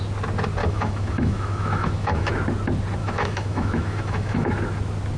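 Wood chisel pushed by hand, paring out a notch in a wooden stringer: faint, irregular clicks and crunches as the edge bites and chips split away.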